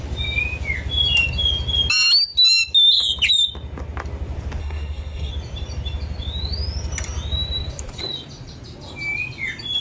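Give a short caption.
Oriental magpie-robin singing.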